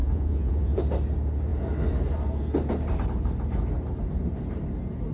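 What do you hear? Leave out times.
Diesel railcar running along the track, heard from inside the driver's cab.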